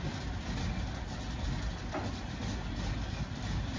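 A 1941 Ford Model 11Y pickup's 3500cc engine running at a steady idle.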